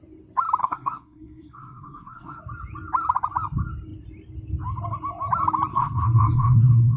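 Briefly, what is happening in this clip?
Zebra dove (perkutut) singing.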